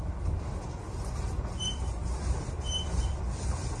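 Paint roller on an extension pole being worked over a wall: a faint rolling rub with a few short, high squeaks about a second apart in the second half.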